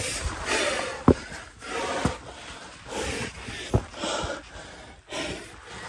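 A person breathing hard from exertion on a steep climb, short noisy breaths coming about once a second, with a few sharp knocks in between.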